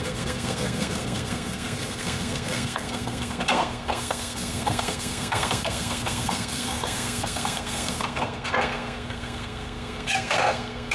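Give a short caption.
A Scotch-Brite scuff pad rubbed back and forth over aluminium sheet parts, a faint steady scrubbing hiss that scuffs the metal ready for priming.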